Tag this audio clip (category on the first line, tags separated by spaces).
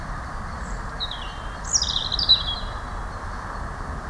Soundscapes > Nature
raspberry-pi soundscape phenological-recording